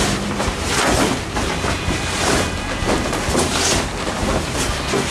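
A duvet in its cover being lifted and shaken out, the fabric whooshing and rustling in four swishes about a second and a half apart.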